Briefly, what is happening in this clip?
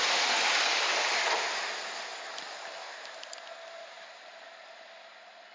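Class 220 Cross Country Voyager diesel multiple unit passing through the station.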